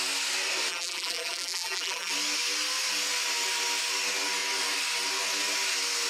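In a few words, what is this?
orbital sander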